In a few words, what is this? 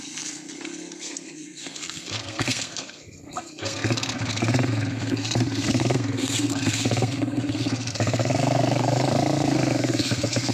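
motorcycle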